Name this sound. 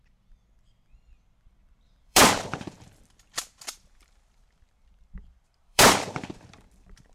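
shotgun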